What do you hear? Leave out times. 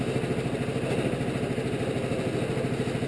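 Engine of a Wood-Mizer LT15 portable bandsaw mill running steadily, with no cutting sound.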